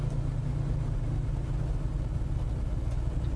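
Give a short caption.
Semi truck's freshly rebuilt Cummins X15 inline-six diesel running steadily under way, heard from inside the cab as a deep, even drone.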